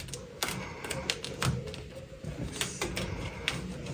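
Foil duct tape crinkling and being pressed and smoothed by hand onto the sheet-metal plenum of a furnace: faint, irregular light clicks and crackles.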